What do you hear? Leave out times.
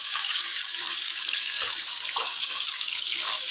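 Whole fish shallow-frying in hot oil in a steel kadai, a steady sizzling hiss with faint scattered pops and spits.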